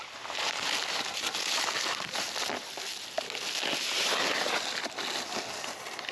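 Rustling and crackling with scattered clicks and knocks: kayak parts and packaging being handled.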